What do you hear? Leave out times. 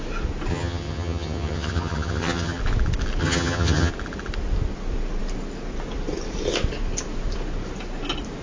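A smartphone being typed on: scattered light taps and clicks, with short stretches of fast, even ticking.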